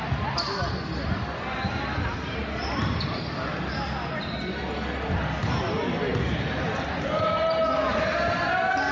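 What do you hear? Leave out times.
A basketball bouncing on a gym floor, repeated short thuds from dribbling and play, with voices of players and spectators echoing in the large hall.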